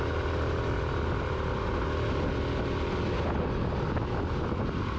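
Motorcycle engine running steadily while riding, with wind noise on the microphone.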